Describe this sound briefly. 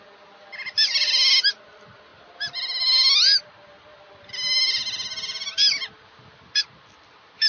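Otter calling: a few single high chirps.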